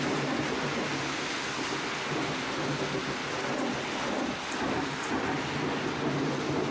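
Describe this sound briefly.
Steady rain with thunder.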